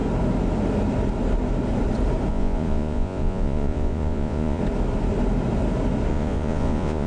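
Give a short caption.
Steady, even rumble of heavy vehicles on a snow-covered highway: engine and road noise from a line of snowplow trucks plowing the lanes.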